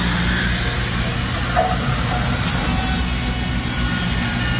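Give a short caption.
Heavy road vehicle's engine running steadily with a low drone, over a constant hiss of rain on wet pavement.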